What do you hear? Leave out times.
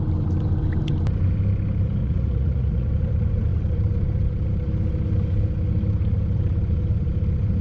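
Evinrude outboard motor on a combat rubber raiding craft running steadily under way, a constant low hum with water and air noise over it.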